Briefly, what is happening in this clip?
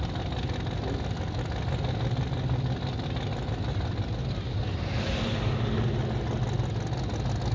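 Classic cars' engines rumbling as they drive slowly past one after another, with a deep steady exhaust note.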